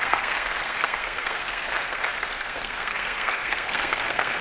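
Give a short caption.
Audience applauding steadily after a mandolin orchestra performance ends.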